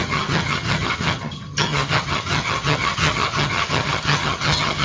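Rhythmic back-and-forth scraping strokes of hand kitchen work, about three a second, with a brief break and a single knock about two seconds in.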